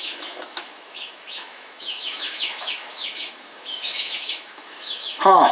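A small bird chirping repeatedly in short, high, falling chirps, in quick runs. About five seconds in comes one much louder, brief call that drops sharply in pitch.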